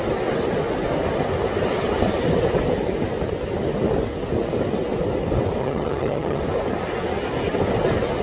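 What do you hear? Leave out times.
Heavy surf breaking on a sandy beach, a continuous wash of noise that swells and eases slightly, with strong wind buffeting the microphone.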